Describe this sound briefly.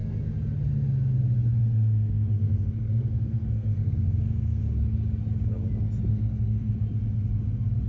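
BMW M5's twin-turbo 4.4 V8 heard from inside the cabin on a drag-strip launch.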